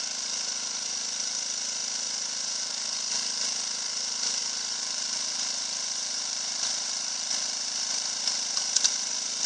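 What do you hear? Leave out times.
Engine of a Leshy 2x2M two-wheel-drive motorcycle idling steadily.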